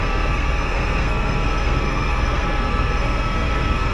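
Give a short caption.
Helicopter in flight heard from inside the cabin: a steady, loud drone of rotor and turbine engine with high, steady whining tones.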